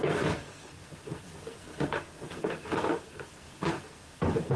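A handful of short knocks and rustles of craft supplies being handled on a desk while a roll of washi tape is fetched, the loudest cluster near the end.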